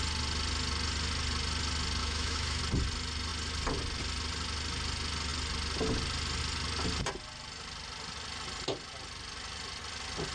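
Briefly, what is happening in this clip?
LDV G10 van's turbocharged petrol engine idling steadily, with steady high whistling tones over the low hum: the annoying engine whistle the owner is chasing.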